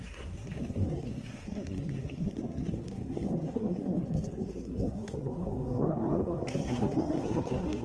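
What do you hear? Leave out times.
Bicycle rolling over a gravel path.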